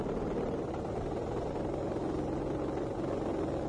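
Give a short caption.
Racing kart engine heard from a camera mounted on the kart, held at full throttle and climbing steadily in pitch along a straight.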